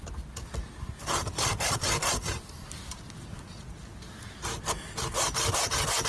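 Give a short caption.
Hand saw cutting through a log: a few short strokes.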